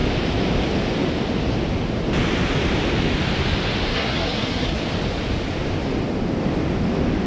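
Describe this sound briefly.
Ocean surf breaking on a sandy beach, with wind noise on the microphone: a steady, dense wash of noise.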